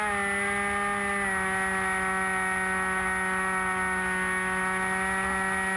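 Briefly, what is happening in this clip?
Electric pusher motor and propeller of a HobbyKing Bixler model glider, heard from on board in flight.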